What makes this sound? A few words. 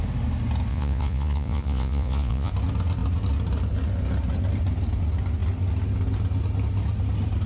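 car engine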